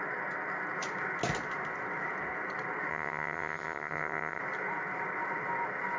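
Yaesu FT-847 transceiver's speaker hissing with receiver noise while tuned to an amateur satellite downlink on 435 MHz, with little signal coming through. A whistling tone glides up and down at the start, a sharp click comes about a second in, and a faint steady whistle sounds near the end.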